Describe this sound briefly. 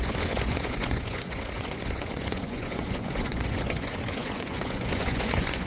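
Steady rain.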